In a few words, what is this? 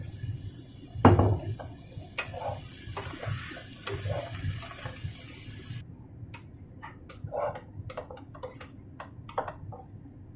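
frying pan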